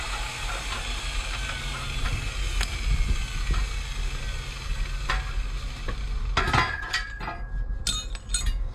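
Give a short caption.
Angle grinder cutting through a rusty steel exhaust pipe, the disc running in long stretches. Between the cuts, metal pieces clank and knock as they are handled.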